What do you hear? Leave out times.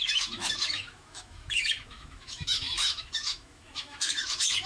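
Budgerigars chattering.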